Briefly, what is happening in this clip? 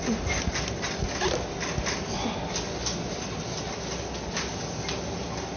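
Kitchen utensils clicking and scraping against frying pans and dishes while meat is stirred in the pans.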